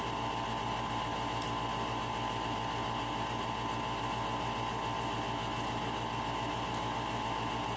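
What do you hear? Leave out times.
A steady machine hum that holds several constant tones and never changes in level.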